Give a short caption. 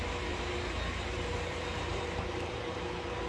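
Tractor engine running steadily as its front loader lifts and carries a straw bale.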